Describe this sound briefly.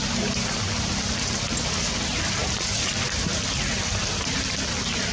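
Heavy rain falling on tree foliage: a steady hiss dotted with scattered sharp ticks of drops striking leaves.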